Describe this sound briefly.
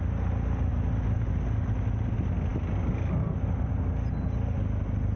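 Motorcycle engine running steadily under way, loud and low.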